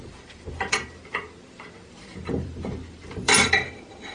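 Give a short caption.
Brass fittings being unscrewed from an old copper pressure sprayer: an adjustable wrench and metal parts clicking, knocking and scraping against each other and on a wooden workbench, with stretches of rubbing.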